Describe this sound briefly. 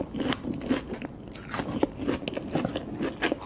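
Close-miked eating: a person biting and chewing sushi rolls with crispy fried toppings, making many quick, irregular crunches and wet chewing sounds.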